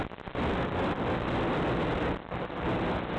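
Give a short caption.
Electric motor and propeller of an FPV aircraft, heard through its onboard camera microphone over the analog video link: a steady hum with a whine that drifts slowly up and down in pitch with throttle, under a wash of hiss and wind noise.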